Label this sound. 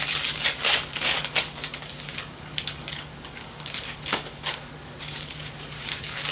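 wrapping paper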